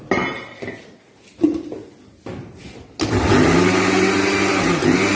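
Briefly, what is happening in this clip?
Countertop blender puréeing chopped red peppers: after a few light knocks as the pieces go into the jug.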